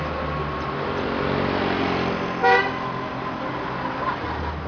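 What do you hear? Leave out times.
Road traffic passing.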